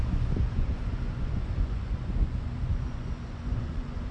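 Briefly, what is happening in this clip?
Road traffic passing on a wet street.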